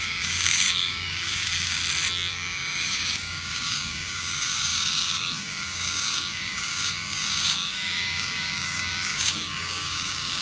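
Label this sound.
hair clippers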